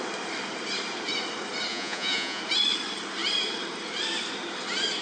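A quick series of about ten short, high-pitched chirping animal calls, some dipping in pitch, over a steady background hiss.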